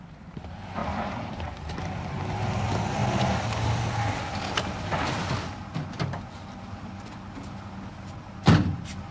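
A car passing on the street rises and fades over a few seconds. Near the end a vehicle door slams shut once, loudly.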